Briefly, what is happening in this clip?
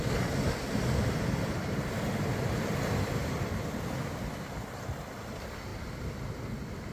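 Ocean surf washing onto the beach, with wind buffeting the microphone.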